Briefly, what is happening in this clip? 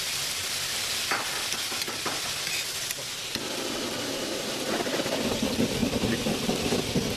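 Egg batter sizzling on a hot griddle for egg-roll kimbap, a steady hiss.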